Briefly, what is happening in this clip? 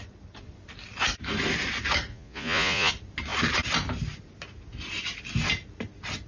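Plastic spreader scraping two-part body filler.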